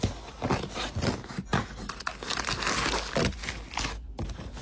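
Rustling and crinkling of a cardboard cookie box and the plastic wrappers of individually packed chocolate-chip cookies being taken out. It comes as an irregular run of short crackles.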